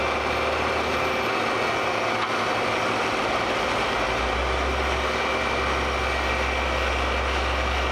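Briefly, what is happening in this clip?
Diesel engines of road-paving machinery running steadily.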